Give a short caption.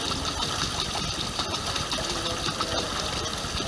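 Small boat's motor running steadily, a fast even mechanical hum, with faint voices in the background.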